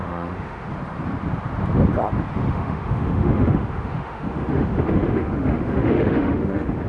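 Wind buffeting the microphone, with road traffic running underneath; the traffic swells about four and a half seconds in.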